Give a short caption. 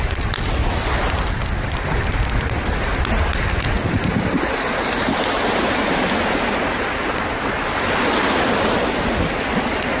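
Sea waves washing up on a sandy shore in a surging hiss.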